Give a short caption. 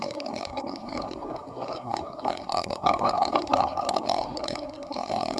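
Bicycle riding along an asphalt path, heard from a camera mounted on the bike.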